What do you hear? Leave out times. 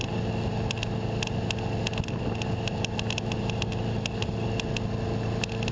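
MasterCraft ski boat's inboard engine running steadily at towing speed, with water and wind noise from the boat moving fast through the wake.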